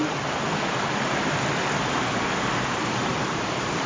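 Steady rush of water from a low, wide river waterfall and the riffles below it, an even noise with no breaks. A voice trails off at the very start.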